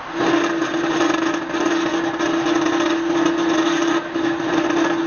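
Wood lathe spinning a wooden cylinder while a flat turning tool cuts it. There is a steady droning tone under the rough scraping of the cut, and it breaks off briefly just after the start.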